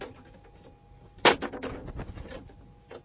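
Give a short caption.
Old wooden subfloor boards being pried up with a steel crowbar.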